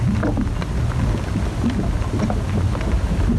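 Wind buffeting the microphone: a steady low rumble that starts suddenly a moment in, with scattered light clicks and taps over it.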